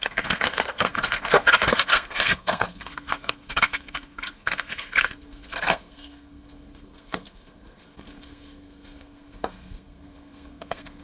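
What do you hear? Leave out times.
Clear plastic packaging crinkling and rustling as a new phone back cover is pulled out of its bag.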